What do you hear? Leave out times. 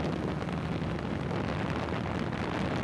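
RC model airplane's motor and propeller running close to the onboard camera, a steady drone whose pitch shifts up and down with the throttle, over a rush of noise.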